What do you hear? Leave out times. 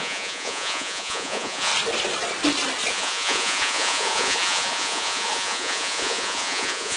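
Well water gushing and splashing unevenly as it is pumped.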